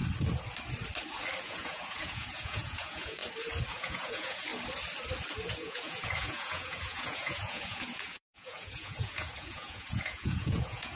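Marie biscuits snapped and crunched by hand in a glass bowl: a run of crisp cracks over the rustle of plastic food-handling gloves, with a brief break about eight seconds in.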